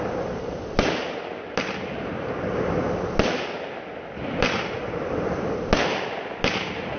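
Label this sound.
firework cake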